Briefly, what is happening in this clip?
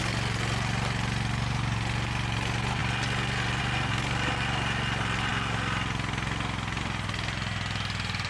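The single-cylinder 15 hp Lifan engine of a homemade four-wheel-drive mini-tractor running under load with a rapid, even exhaust beat as the tractor climbs a snowy slope.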